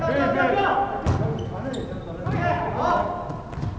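Several people's voices calling out over each other, with one sharp smack of a volleyball about a second in.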